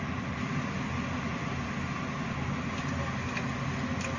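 Mustard seeds sizzling in hot oil in a pan, with the first sharp pops starting about three seconds in as the seeds begin to splutter. A steady low hum runs underneath.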